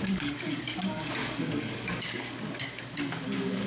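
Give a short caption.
Metal chopsticks and spoons clinking irregularly against stainless steel bowls and plates as a roomful of people eat, with a faint murmur of voices.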